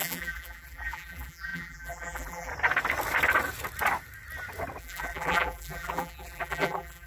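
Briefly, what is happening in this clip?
Knocks and rustles of lumps of sticky stingless-bee brood comb being handled and set into a wooden hive box, with repeated honking calls from a bird mixed in.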